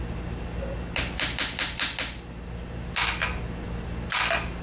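Small hammer tapping on the steel parts of a Monarch 10EE lathe spindle assembly, knocking the high spot into line against a dial indicator: a quick run of six light metallic taps about a second in, then two single harder taps, the last one the loudest.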